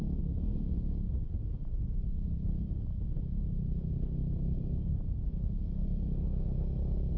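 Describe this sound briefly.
Motorcycle cruising at highway speed: the engine runs steadily under heavy wind rush on the microphone.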